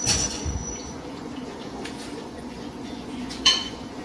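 Two light clinks of a kitchen utensil against a dish, one just after the start and one near the end, each with a short metallic ring, over a faint steady hum.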